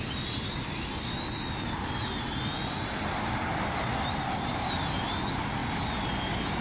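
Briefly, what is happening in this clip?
Small Turbo Tech Star toy drone in flight: its motors and propellers give a high whine whose pitch wavers up and down, over steady background noise.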